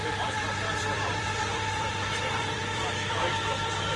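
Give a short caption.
Inside the saloon of a British Rail Class 317 electric multiple unit under way: whine from the traction motors and gears in several tones rising slowly as the train gathers speed, over a steady low hum and the rumble of running on the track.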